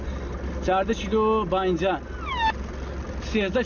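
A man's voice over the steady low hum of a vehicle engine, heard from inside the cab.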